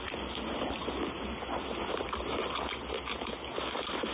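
A person biting into and chewing a Burger King Whopper: many short, irregular mouth clicks and smacks.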